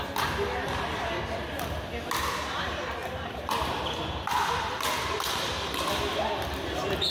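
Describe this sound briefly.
Pickleball play in a large gym: irregular sharp pops of paddles striking the plastic ball and the ball bouncing on the hardwood floor, echoing, over steady background chatter.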